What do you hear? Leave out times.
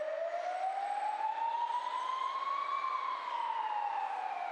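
A wailing siren.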